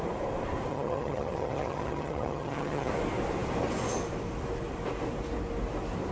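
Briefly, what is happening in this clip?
Nankai electric train running along the track.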